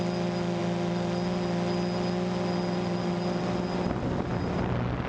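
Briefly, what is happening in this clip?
DJI Phantom 2 quadcopter's electric motors and propellers, heard from its onboard camera, with a steady multi-tone whine whose pitch shifts a little as the motor speeds change. Wind buffets the microphone throughout.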